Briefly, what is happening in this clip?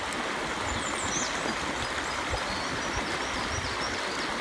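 Stream water flowing steadily over a shallow, rippled trout run.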